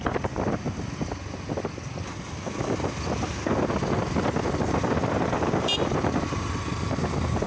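Motorcycle running at road speed, heard from the rider's seat: a steady mix of engine and rushing road and air noise. A brief high-pitched chirp comes about five and a half seconds in.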